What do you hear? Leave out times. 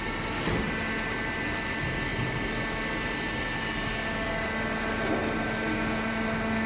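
Fully automatic hydraulic waste-paper baler running: a steady humming drone from its electric motor and hydraulic pump.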